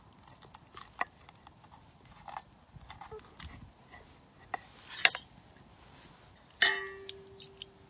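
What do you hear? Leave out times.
A metal utensil scraping and clinking against a steel frying pan, prising loose a pizza base that has stuck and burnt on to the ungreased pan.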